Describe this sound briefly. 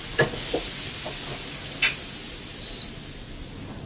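Food sizzling as it is stir-fried in a wok, with the clinks and scrapes of a spatula against the pan.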